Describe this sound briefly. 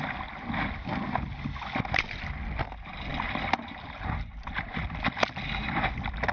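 Surf and splashing water around a kayak being paddled out through breaking waves, heard from a camera mounted on its bow: continuous rushing water and wind on the microphone, broken by many sharp splashes as spray hits the camera.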